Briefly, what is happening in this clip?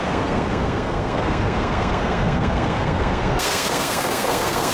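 Waves breaking and washing up a sandy beach, with wind buffeting the microphone in a low rumble.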